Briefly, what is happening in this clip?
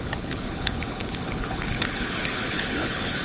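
Steady, faint wash of surf and wind at the shoreline, with scattered small clicks and rustles from hands working a hook and line.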